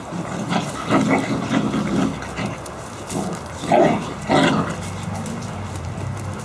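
Three-month-old Caucasian shepherd puppies growling as they play-fight, with two short, louder cries just past the middle.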